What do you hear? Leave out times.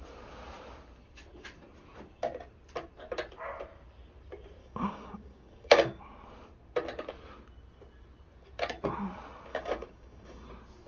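Irregular knocks and clicks of hand tools and parts being handled while screws are tightened on the wooden case of a kite-line winding machine.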